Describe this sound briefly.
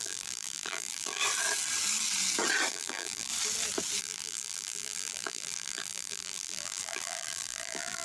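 Chopped potatoes, beans and capsicum sizzling in a kadai as a wooden spatula stirs and scrapes them around the pan.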